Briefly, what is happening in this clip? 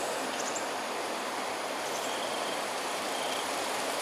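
Steady outdoor background hiss, even and unchanging, with a few faint, brief high chirps.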